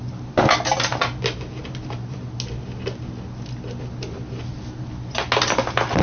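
Scattered light clicks and small knocks of plastic being handled, with a louder scraping rustle about six seconds in, over a faint steady low hum.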